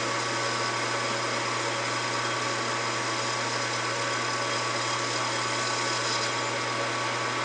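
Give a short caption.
Metal lathe running steadily with a constant hum while turning a billet aluminum part.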